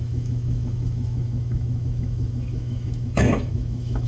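Low steady hum of room tone, broken once about three and a half seconds in by a short, sharp noise.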